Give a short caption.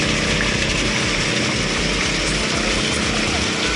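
Steady rushing and splashing of fountain water, over an uneven low rumble of wind buffeting the microphone.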